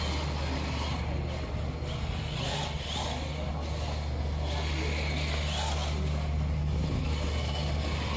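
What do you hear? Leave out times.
Rear-wheel-drive RC drift car (Reve-D RDX) sliding round a smooth indoor track, its tyres hissing in repeated bursts as it drifts through the corners, over a steady low hum.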